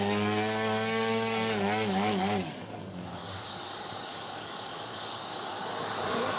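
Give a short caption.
Piston engine of a large radio-controlled aerobatic model plane running steadily.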